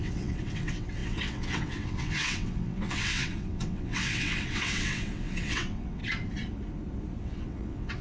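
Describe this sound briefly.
Cardboard phone-box packaging being handled: an inner cardboard tray slid out of its sleeve with scraping rustles, among scattered sharp taps and clicks.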